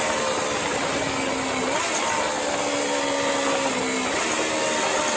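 Sport motorcycle engine running while riding, heard with wind rushing over the microphone. The engine note drifts slowly down, with a short rise about two seconds in and another rise a little past four seconds.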